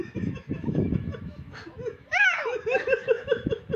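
A man laughing in quick low bursts, then about halfway a baby's sudden loud, high-pitched squeal, followed by a rapid run of short repeated laughing sounds.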